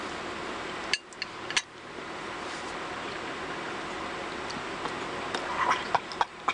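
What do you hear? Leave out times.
Steady background hum with a few light clicks and clinks while hot sauce is tasted off a metal spoon.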